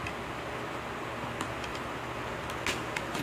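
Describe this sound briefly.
Plastic DVD case being handled.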